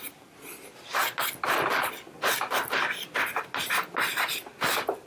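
Chalk writing on a chalkboard: a series of short, irregular scratchy strokes as words are written by hand.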